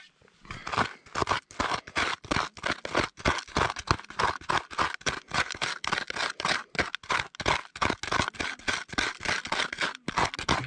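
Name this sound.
digging scoop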